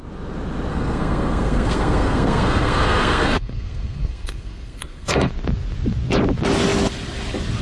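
Wind rushing over the microphone on a moving boat, which cuts off suddenly after about three and a half seconds. Then an aluminium beer can is cracked open by its pull tab: a few sharp clicks with a short fizzing hiss, the loudest crack about five seconds in, before the wind noise comes back.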